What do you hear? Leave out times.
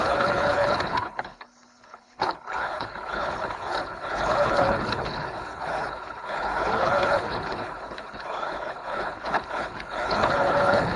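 Traxxas TRX-4 Sport RC truck running on a Spektrum motor and ESC from a 3S battery.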